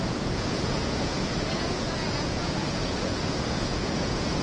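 Water rushing and churning in an old canal lock chamber: a loud, steady, even rush.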